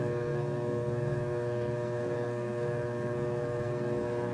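Electric potter's wheel running at a steady speed, its motor giving off an even, unchanging hum.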